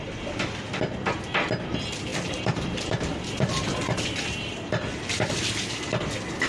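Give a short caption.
Butcher's knife chopping mutton on a round wooden chopping block.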